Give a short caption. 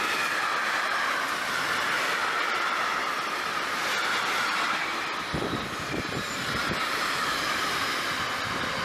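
Electric locomotive hauling a freight train of tank wagons past at speed.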